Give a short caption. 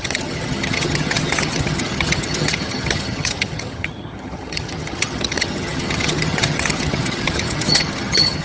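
Wood campfire burning.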